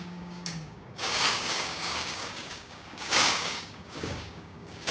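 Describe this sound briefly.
Kitchen handling noises: a few short bursts of rustling and knocking.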